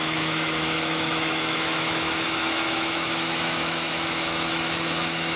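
Off-road 4x4's engine held at steady high revs while its oversized mud tyres spin and dig in deep mud, churning and spraying it.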